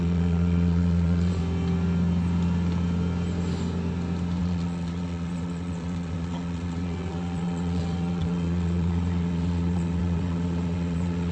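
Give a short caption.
An engine running steadily, a deep even hum that holds without a break.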